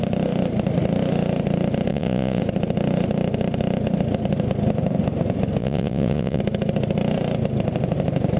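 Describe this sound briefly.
Onboard sound of a racing go-kart's single-cylinder flathead four-stroke engine running under power, loud and steady, with other karts' engines mixed in around it.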